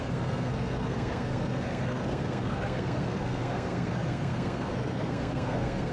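Steady airport-apron noise: the low hum of idling airside shuttle buses under a constant thin high whine, with faint indistinct voices.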